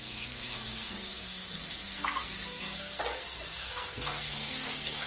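Cold tap water running in a steady hissing stream into a plastic tub where a pork shoulder is soaking, with a knife scraping the wet skin under the stream and a few short splashes.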